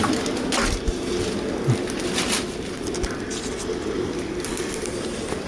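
A steady low hum with a few sharp knocks and clicks, the loudest about half a second in.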